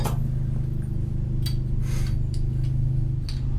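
A few light metallic clicks and a short scrape as a hand tool tightens a threaded female air fitting onto an air hose end, over a steady low hum.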